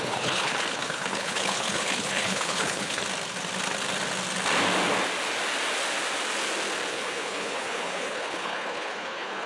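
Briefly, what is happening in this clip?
Two injected-nitromethane Top Alcohol Dragster engines running loud through staging.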